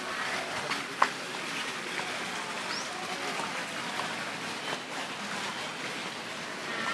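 Outdoor ambience: a steady hiss of background noise with faint chirps, and one sharp tick about a second in.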